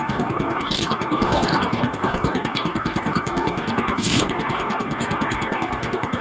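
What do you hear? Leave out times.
Eating sounds: a handful of short scrapes and clicks as food is handled, scooped and chewed.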